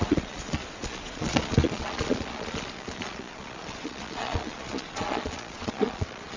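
Hoofbeats of a horse moving over grass turf: a run of irregular, dull thuds.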